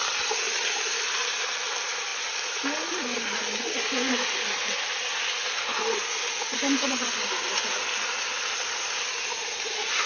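Chicken pieces sizzling steadily in a pressure-cooker pot on the stove while being turned with a spoon.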